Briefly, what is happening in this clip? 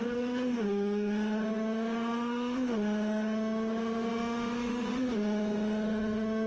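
Air-cooled, piston-port 50cc Puch Cobra two-stroke racing engine at full throttle, heard onboard.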